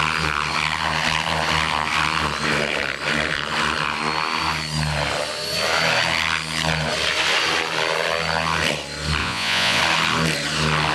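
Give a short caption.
Align T-Rex 600 EFL Pro electric RC helicopter in flight: the main rotor blades swishing over the whine of the electric motor and gears, swelling and fading again and again as it swoops close and away.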